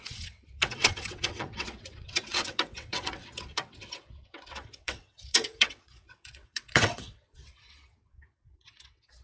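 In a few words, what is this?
computer parts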